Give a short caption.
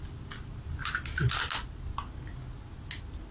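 Small plastic toy food pieces handled and knocked together, making light clicks and clacks.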